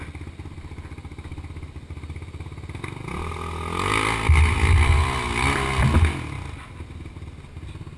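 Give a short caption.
A 450cc four-stroke trail bike's engine revving up and down under changing throttle on a rocky trail, with knocks and clatter from the bike over the rocks.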